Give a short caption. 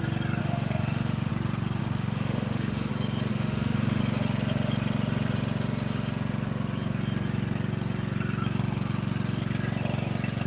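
Craftsman LT1000 riding lawn mower engine running steadily.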